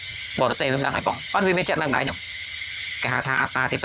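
A Buddhist monk preaching in Khmer, two spoken phrases with a short pause between, over a steady background hiss.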